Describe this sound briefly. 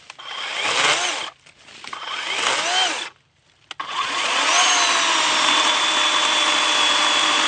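Worx 40-volt cordless electric chainsaw with a 14-inch bar cutting through a log, its motor a steady high whine over the chain's cutting noise.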